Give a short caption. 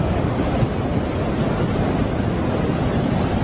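Muddy floodwater torrent rushing and churning in a steady, loud, unbroken noise of moving water.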